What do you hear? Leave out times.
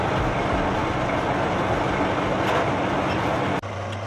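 Refrigeration condensing unit running with its replacement Dorin H80CC compressor: a steady dense whirr with a low hum underneath.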